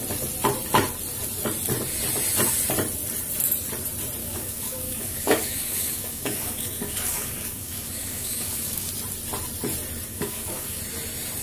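Wooden spatula stirring and scraping a mashed potato masala around a nonstick kadhai, with irregular light knocks against the pan over a faint sizzle from the low flame.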